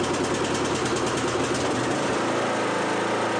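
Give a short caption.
Kohler Courage 20 HP engine of a Troy-Bilt Horse riding mower running steadily just after a cold start.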